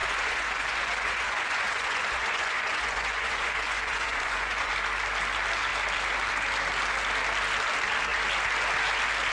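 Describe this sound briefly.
Theatre audience applauding steadily, a dense even clapping without pause.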